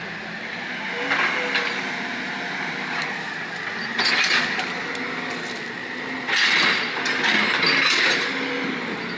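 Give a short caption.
JCB tracked hydraulic excavator's diesel engine running under hydraulic load, its pitch rising and falling as the arm works. Several loud rattling crashes of soil and rubble.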